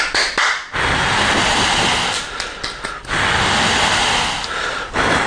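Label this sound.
blowing breath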